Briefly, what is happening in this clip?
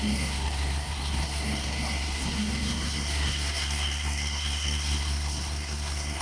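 Harbor Freight Chicago Electric dual-action polisher running steadily at speed setting 4, its foam pad spreading polish over the paint with no pressure.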